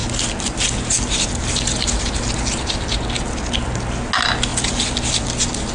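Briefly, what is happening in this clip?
Gloved fingers kneading and wrapping soft wagashi dough around a filling: faint sticky squishes and small clicks of rubber gloves on the paste.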